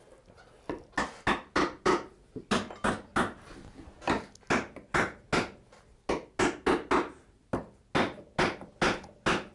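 Wooden mallet tapping an oak dovetail joint together, about twenty light, sharp knocks in quick short runs. The blows seat the pins further into the tails after waste was pared from between them.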